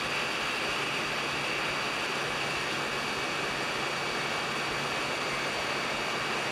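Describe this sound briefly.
Hot air rework station blowing through a 5 mm nozzle with its airflow turned down: a steady hiss of air with a faint low hum, as it heats lead-free solder to desolder a surface-mount chip.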